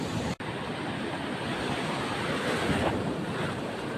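Sea surf breaking and rushing in over shallow water, with wind buffeting the microphone. The sound cuts out for an instant about half a second in.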